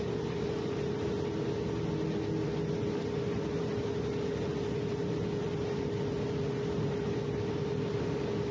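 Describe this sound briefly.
Conveyor carrying cobblestones out from under the pile as a barge is unloaded: a steady rush and rattle of stone over a constant machine hum with one mid-pitched tone.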